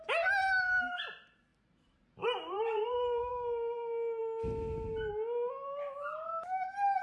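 Husky howling in protest at its owner's command. A short call that swoops up, then after a pause one long held howl that climbs in pitch near the end.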